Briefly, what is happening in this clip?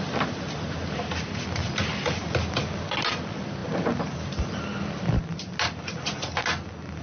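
Irregular sharp clicks and metal clinks: red-handled cutters snipping pieces of the old handle off a cleaver's tang, and the tools and cleaver being set down on a wooden workbench.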